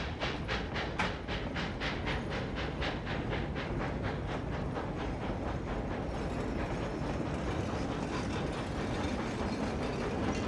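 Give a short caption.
K-28 narrow-gauge steam locomotive No. 476, a mid-train helper, getting a train under way: its exhaust chuffs start slow and quicken steadily into a rapid beat.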